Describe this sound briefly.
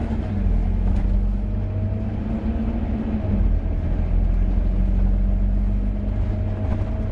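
Scania N270UD double-decker bus engine and ZF Ecomat automatic gearbox under way, heard from inside the passenger saloon: a deep steady rumble with a whining note that rises and falls several times as the bus accelerates and changes gear.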